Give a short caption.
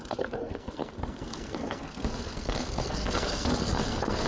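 Santa Cruz Nomad 4 mountain bike riding fast down a rough, rocky dirt trail, heard from the handlebar: tyres crunching over dirt and stones with constant rattling and knocking from the bike over the bumps.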